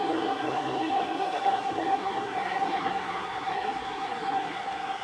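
Toei 5300 series train moving along a station platform at low speed, its Mitsubishi GTO-VVVF inverter whining: one steady tone with lower tones slowly sliding down, over wheel-and-rail rumble.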